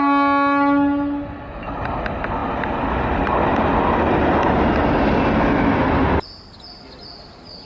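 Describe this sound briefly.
Passing electric express train with a WAP-7 locomotive: running rumble.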